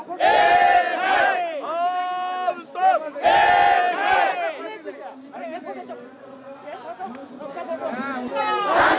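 A crowd of men chanting protest slogans in unison, each call long and held. Several loud calls fill the first half, the voices drop to a lower murmur in the middle, and the shouting rises again near the end.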